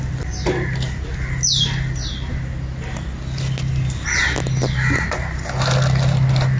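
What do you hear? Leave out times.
Hydroponic nutrient solution trickling from a plastic bottle into seedling tray cells.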